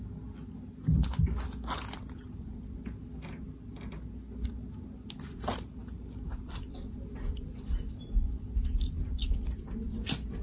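Hands handling and pinching a satin ribbon, with scattered rustles and small clicks and a louder knock about a second in. Near the end, a sharp click as a lighter is sparked to burn the ribbon ends.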